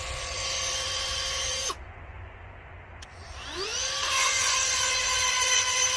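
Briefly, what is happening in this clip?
Cordless rotary tool with a small grinding stone, sharpening the cutter teeth of a saw chain.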